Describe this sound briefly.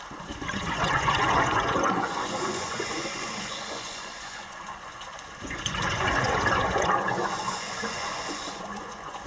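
Scuba diver breathing through a regulator underwater: a thin hiss on each inhale.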